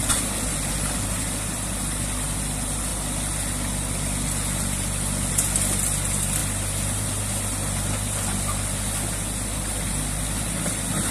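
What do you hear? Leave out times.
Diesel engine of a New Holland Kobelco E50.2C mini crawler excavator running steadily, over the constant rush of water pouring through a breached beaver dam.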